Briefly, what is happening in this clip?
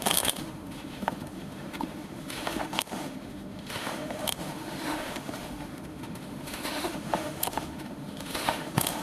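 Dusty charcoal slabs crumbled and squeezed by hand, a wet surface in places, giving irregular gritty crunches and crackles throughout. A steady low hum runs underneath.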